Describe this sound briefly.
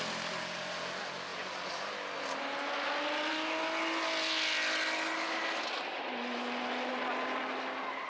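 Supercars accelerating hard past one after another, among them a Mercedes C63 AMG Black Series and a Ferrari 458 Spider, both naturally aspirated V8s. The engine notes rise and drop in pitch as the cars work through their gears, in several separate passes.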